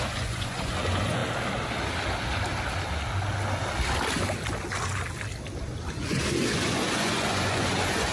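Wind buffeting the microphone over the steady wash of sea water along the shore, gusting stronger from about five and a half seconds in. A short sharp noise stands out about three and a half seconds in.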